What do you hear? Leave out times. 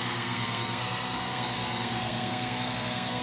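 Small engine on lawn equipment running steadily at a constant high speed, with a steady whine above the engine note.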